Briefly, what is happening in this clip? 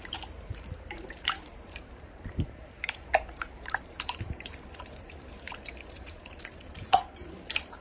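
Clear blue glitter slime being kneaded and squeezed by hand, giving irregular wet pops, clicks and squelches as air pockets break.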